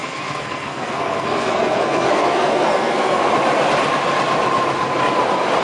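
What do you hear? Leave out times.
Diesel-hauled passenger train approaching and passing close by as it crosses a girder bridge.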